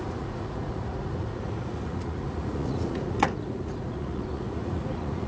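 Steady hum of many honeybees swarming over an open hive and a frame lifted from it. The colony is one the beekeeper says is acting queenless and buzzes differently from a normal hive. About halfway through there is a single sharp tap.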